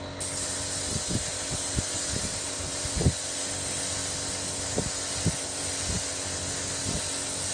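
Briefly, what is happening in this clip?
Air spray gun hissing steadily as it sprays coating paint onto a ceramic tile.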